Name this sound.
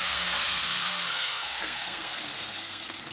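hiss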